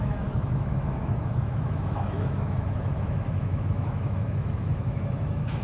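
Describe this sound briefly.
Cabin running noise of an MTR East Rail line R-Train electric multiple unit in motion: a steady low rumble of wheels on rail and traction equipment.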